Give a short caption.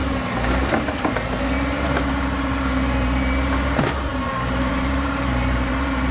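Bobcat E60 mini excavator's diesel engine running steadily under load, its drone wavering in pitch as the hydraulics work the blade attachment. Scattered sharp snaps and cracks of sticks and brush being pushed and dragged along the ground.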